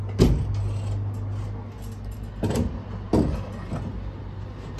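A louvered closet door knocking and bumping as it is handled and fitted back into place: a sharp knock about half a second in, two more near the middle and one near the end, over a low steady hum.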